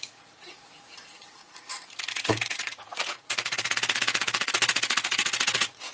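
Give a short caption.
Short hisses of an aerosol contact-cleaner can sprayed into Amiga 1000 keyswitches.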